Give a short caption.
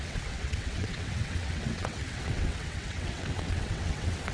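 Heavy monsoon rain pouring steadily onto flat concrete rooftops: a dense, even hiss with small scattered drop-hits and a constant low rumble underneath.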